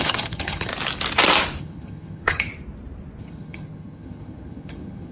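Close-up handling of an acrylic paint tube and a small plastic cup: a loud crinkling, crackling rustle for about two seconds, then a sharp click and a few faint light taps.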